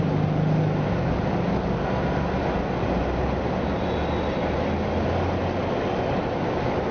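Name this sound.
traffic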